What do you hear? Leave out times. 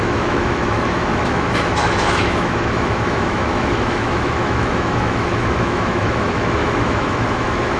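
Interior of a standing 117 series electric train car: a steady low hum from its onboard equipment while it waits to depart, with a few faint clicks and knocks scattered through.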